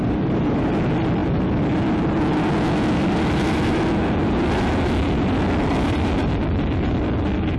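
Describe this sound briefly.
Panavia Tornado's twin RB199 turbofan engines. First a steady whine with several held tones.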